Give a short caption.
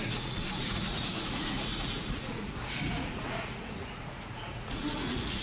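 Pastel crayon scratching on paper in rapid back-and-forth colouring strokes, faint, louder in two stretches.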